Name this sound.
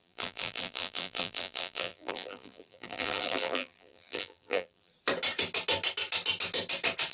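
ratchet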